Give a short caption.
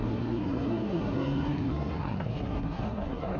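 Heavy wind noise buffeting the GoPro's microphone over a 125cc motorcycle's engine running under way.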